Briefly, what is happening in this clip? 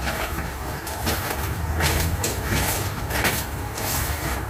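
Silicone spatula stirring thickening brigadeiro in a metal saucepan, scraping the pan's bottom and sides in irregular strokes, over a low steady hum.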